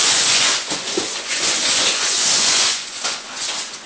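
Wrapping paper rustling and crinkling as presents are handled and unwrapped, loudest over the first three seconds.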